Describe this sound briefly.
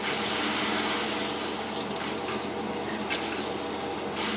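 Steady running water in a turtle tank, with a low hum under it and a few faint drips or ticks scattered through.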